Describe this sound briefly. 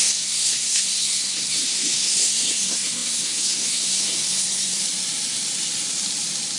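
Steak searing in a hot cast iron skillet on a grill: a loud, steady sizzle.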